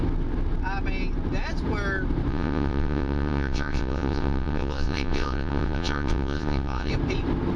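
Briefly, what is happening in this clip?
Steady road and engine noise inside a moving car's cabin, with a voice talking on and off over it.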